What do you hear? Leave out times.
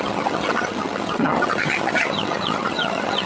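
Chickens clucking throughout.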